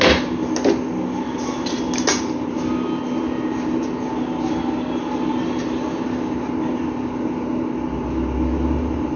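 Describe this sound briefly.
KingArt mini marker caps being pulled off and snapped back on as markers are swapped.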